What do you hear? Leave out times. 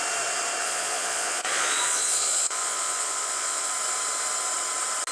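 Corvan K9 Pro cordless stick vacuum's motor switched on, spinning up with a rising whine to a steady whir.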